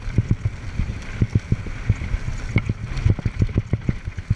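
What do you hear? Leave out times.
Mountain bike riding fast down a rough dirt singletrack: a steady rumble of tyres and wind on the microphone with constant rattling knocks from the bike jolting over bumps.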